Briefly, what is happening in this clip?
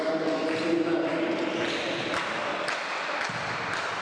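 Voices of players and spectators chattering in an echoing sports hall, with a volleyball bouncing on the wooden gym floor several times.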